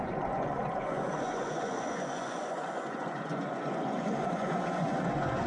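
Steady underwater rushing noise picked up by a diving camera, an even hiss with no distinct events.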